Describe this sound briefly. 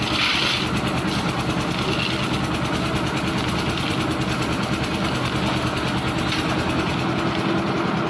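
Engine of a concrete mixer and lift machine running steadily under load, with a held low hum.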